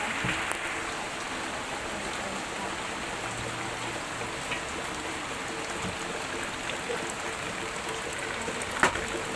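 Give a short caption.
Steady rain falling on dense tropical foliage: an even, continuous hiss.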